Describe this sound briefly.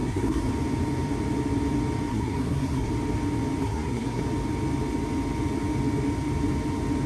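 2007 Heil gas furnace starting up: the draft inducer fan runs steadily with a thin whine while the hot surface igniter glows.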